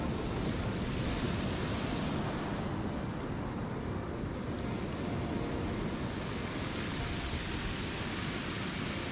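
Ocean surf breaking and washing up the beach, with wind buffeting the microphone; the wash swells about half a second in and again near the end.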